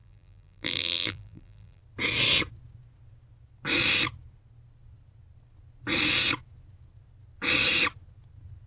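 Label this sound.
barn owl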